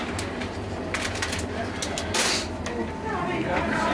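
Indistinct voices, with scattered light clicks and one short, loud burst of noise a little past halfway.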